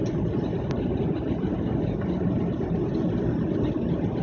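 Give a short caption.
Airliner cabin noise during the landing approach, heard from a window seat.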